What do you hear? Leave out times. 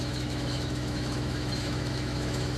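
Tractor engine running steadily while driving a New Holland small square baler with a bale thrower through the PTO shaft; the engine and the baler's machinery run together as one even mechanical drone.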